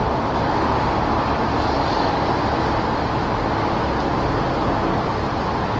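Steady noise of distant city traffic, an even hum with no single vehicle standing out.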